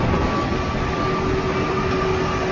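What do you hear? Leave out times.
Racing go-kart engine running, a dense steady rumble.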